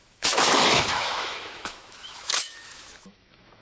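Shotgun shot at a flying duck about half a second in, its report rolling away over the water for about a second. A second, shorter bang follows about two seconds later.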